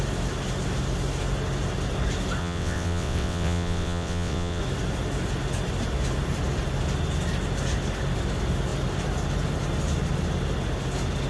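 Steady low city hum with distant traffic noise, even and unbroken; no thunder is heard.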